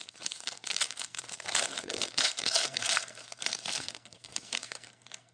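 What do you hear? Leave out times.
Hands tearing open and crumpling the crinkly wrapper of a 2012 Topps Tier One trading-card pack.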